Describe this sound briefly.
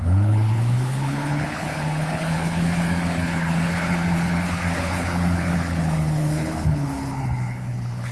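Lada Niva's engine held at high revs while its wheels churn through a muddy rut.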